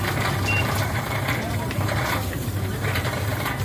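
Indistinct voices over a steady low hum, with one short high beep just under a second in.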